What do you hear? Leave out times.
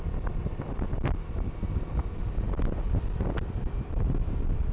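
Heavy wind buffeting on the microphone of a camera riding on a moving Yamaha scooter, with the scooter's running engine and road noise underneath.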